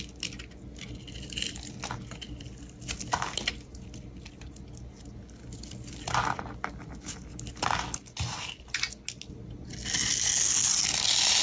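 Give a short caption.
A handheld knife blade cutting and shaving bars of dry soap, the soap crunching and crackling as chunks and small cubes break off.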